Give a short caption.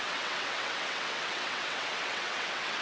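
A steady, even hiss that does not change, with no distinct calls, knocks or other events in it.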